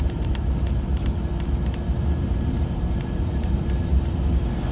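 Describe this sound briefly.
Steady low rumble of a moving bus or train heard from inside, with a constant hum and light scattered clicks and rattles.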